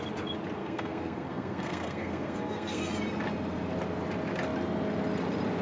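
Stainless-steel passenger cars of a slow-moving train rolling past close by: steel wheels rumbling and clicking over the rail joints. There are a few short, high wheel squeals about two and a half seconds in.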